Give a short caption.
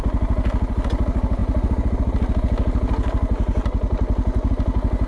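Suzuki DR650's single-cylinder engine running steadily, with an even train of firing pulses, as the bike rides along.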